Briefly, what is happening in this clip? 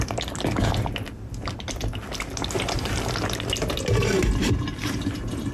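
Thick baby jackfruit curry bubbling in a clay pot and being stirred with a wooden spoon: irregular wet bubbling and squelching, with a few sharper knocks.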